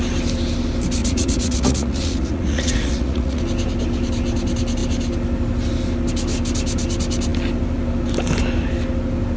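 Marker scribbling on paper as a picture is coloured in, in several spells of quick back-and-forth strokes with short pauses between them. A steady low hum runs underneath.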